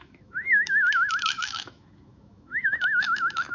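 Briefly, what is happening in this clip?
Whistling.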